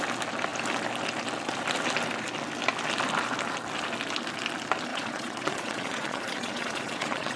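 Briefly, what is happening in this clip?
Squirrel meat sizzling in a hot frying pan as it is stirred with a wooden spoon: a steady hiss full of fine crackles.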